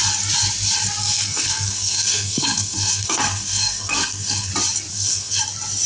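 Rolled oats being stirred and turned with a wooden spatula in a non-stick pan as they roast in ghee: a soft scraping shuffle with a few light knocks of the spatula on the pan and a faint sizzle.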